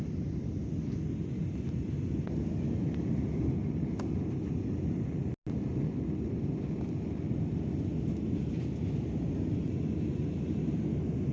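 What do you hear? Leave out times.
Steady low roar of jet engines and rushing air inside an Airbus A320 cabin as the airliner climbs out after takeoff.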